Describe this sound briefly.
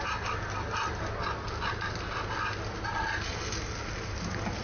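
Slotted spatula scraping around and under a dosa in a nonstick frying pan, a series of short irregular scrapes, as the dosa is loosened before flipping.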